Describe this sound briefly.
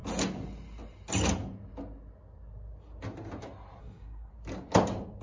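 Inside handle and exposed latch mechanism of a Mercedes T1N Sprinter sliding door, worked by hand. It gives about ten sharp plastic-and-metal clacks in clusters of two or three as the handle is pulled and released. This is a latch with an inside-release problem.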